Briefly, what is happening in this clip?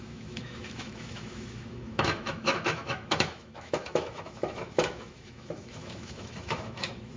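Irregular clicks, taps and rattles of hard plastic and sheet metal being handled, as hands work at an electric range's control board and its wiring connectors before swapping the board.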